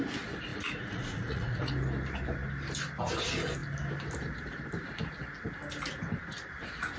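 Eating rice and chicken by hand: fingers mixing and squishing soft rice on plates, with scattered small mouth clicks and chewing. A sharper click comes about three seconds in.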